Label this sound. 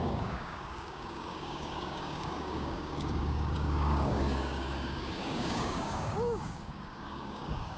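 road traffic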